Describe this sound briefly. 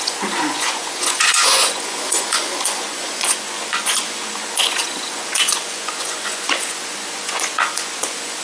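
A person eating biryani rice by hand close to the microphone: chewing with wet mouth clicks and lip smacks.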